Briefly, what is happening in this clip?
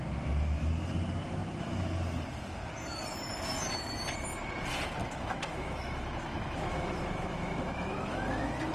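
Automated side-loader garbage truck at work: the diesel engine revs up and down as the hydraulic arm lifts and dumps carts. There are repeated sharp bangs of carts slamming against the hopper, and a hydraulic whine that glides up in pitch and holds, several times.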